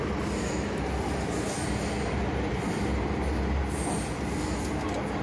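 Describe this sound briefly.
MTR M-Train electric multiple unit running underground, heard from inside a passenger car: a steady loud rumble of wheels and car body, with a few brief high-pitched wheel squeals.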